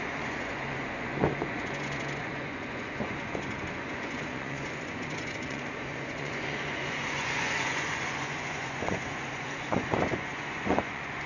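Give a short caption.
Engine and road noise inside a vehicle's cab cruising on an expressway, a steady drone with a constant low hum.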